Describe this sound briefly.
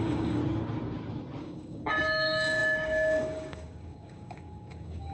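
Elevator arrival chime.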